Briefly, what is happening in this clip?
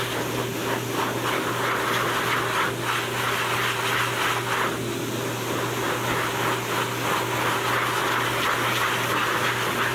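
Hose-type pet dryer blowing: a steady motor hum under a rush of air, the air noise rising and falling as the nozzle is moved over the coat.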